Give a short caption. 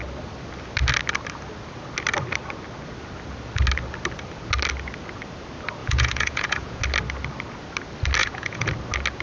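Fishing handline pulled hand over hand through a gloved hand and over the boat's edge.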